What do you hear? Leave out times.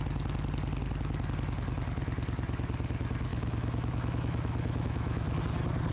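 2006 Harley-Davidson Electra Glide Ultra Classic's Twin Cam 88 V-twin idling steadily.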